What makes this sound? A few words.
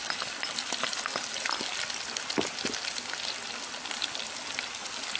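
frying food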